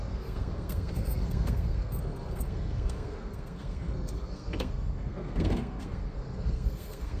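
Low, uneven outdoor rumble, strongest in the bass and without any steady engine tone, with a few faint knocks and clicks scattered through it.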